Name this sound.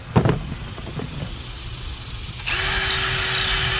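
drill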